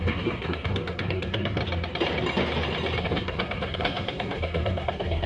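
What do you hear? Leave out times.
Diesel engine of a Komatsu PC210 hydraulic excavator running steadily while it works, a fast clatter over a low drone.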